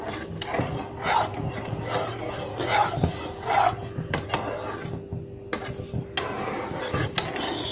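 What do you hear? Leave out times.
Metal spoon stirring thickened milk in a metal saucepan, scraping the bottom and sides in repeated strokes.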